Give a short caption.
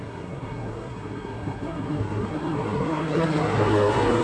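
Background road traffic: a steady low rumble with several vehicles swelling up and fading away.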